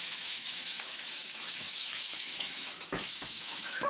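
Food sizzling in a frying pan, a steady hiss, with a single knock about three seconds in and a voice starting near the end.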